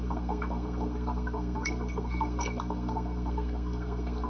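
Aquarium air pump running with a steady low hum and a continuous patter of bubbling from the fish tank's bubbler. A fork clinks sharply on the plate twice, about two seconds in and near the end.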